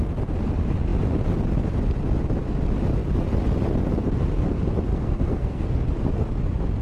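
Wind rushing over the microphone of a Triumph Bonneville T120 ridden fast, with its 1200 cc parallel-twin engine running under the wind noise.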